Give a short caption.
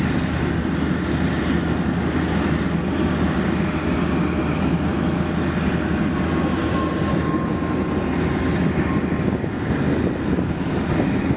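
Loud, steady jet-engine noise from an Airbus A330-200 powered by GE CF6-80 engines, heard during pushback by a tow tug.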